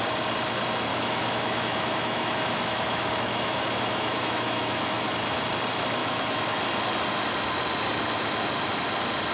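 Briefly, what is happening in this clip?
Helicopter running steadily, a continuous engine-and-rotor drone with a fixed high whine that holds the same pitch throughout.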